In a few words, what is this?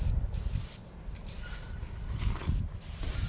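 spray can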